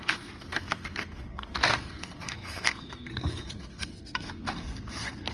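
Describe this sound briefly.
Coloured pencils clicking against each other in their cardboard box as one is picked out, with paper rustling. A scattered series of light clicks and short scrapes.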